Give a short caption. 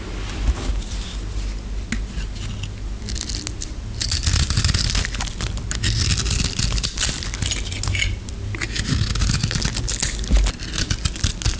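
Knife blade cutting into dry, brittle recycled soap, the bars crackling and crunching as they split and flake.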